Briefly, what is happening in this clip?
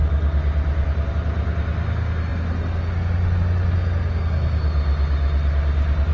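Toyota LandCruiser engine running at low revs while the 4x4 creeps down a steep sandy track, a steady low drone with a fast, even pulse.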